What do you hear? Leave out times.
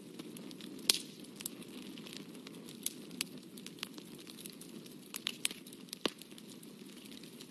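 Fine-tipped pen working on textured watercolour paper.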